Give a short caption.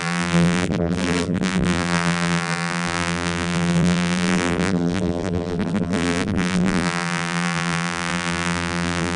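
Fiat Cinquecento 1.1 four-cylinder rally engine with a tuned ECU, driven hard and heard from inside the cabin: held at high revs for long stretches, with a few quick rises and drops in pitch at gear changes and lifts. Loud road and wind noise runs underneath.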